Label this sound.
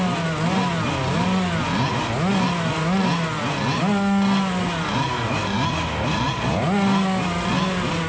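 kart engine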